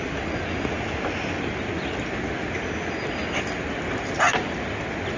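A dog gives a short bark about four seconds in, then two fainter ones near the end, over a steady outdoor hiss.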